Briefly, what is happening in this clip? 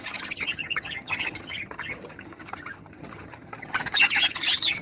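A flock of budgerigars chattering continuously, many birds calling at once in a dense mix of short chirps and squawks.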